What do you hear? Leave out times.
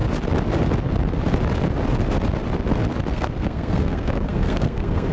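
Steady wind noise on the microphone of a camera filming from a moving car, over the car's engine and road noise.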